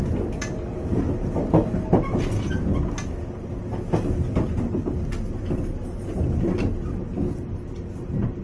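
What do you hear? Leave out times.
Running sound inside a JR East 485 series 3000 subseries electric train's motor car (MoHa 485-3031): a steady low rumble and hum from the motors and wheels, with clicks from the rail joints. The sound swells and eases as the train goes.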